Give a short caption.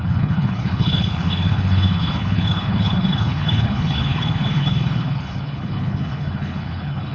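A steady low engine rumble, like a motor vehicle running nearby.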